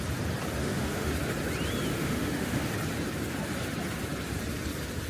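Sea surf washing steadily on a sandy beach, with wind buffeting the microphone.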